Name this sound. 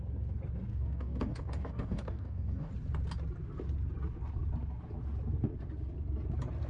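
boat engine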